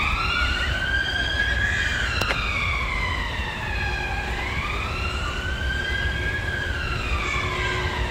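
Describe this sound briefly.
An emergency-vehicle siren sounding a slow wail.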